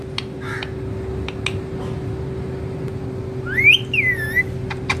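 Indian ringneck parakeet giving a loud whistle that rises and then falls, about three and a half seconds in, with a few short sharp chirps or clicks before it and a quick run of them near the end, over a steady low hum.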